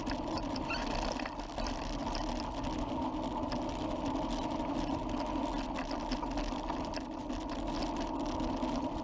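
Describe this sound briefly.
Mountain-bike riding noise on a dirt forest track: a steady rumble and rattle from the tyres and bike.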